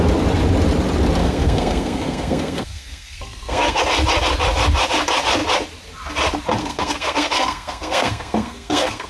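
A hand brush scrubbing dirt off the bark of a log, in quick runs of rhythmic scraping strokes, about five a second, starting about three and a half seconds in and then coming in shorter groups. Before it there is a steady low rumbling noise for about three seconds.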